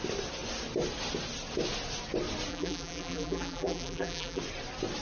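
Marker pen writing on a whiteboard: faint, irregular short squeaks and taps of the pen strokes.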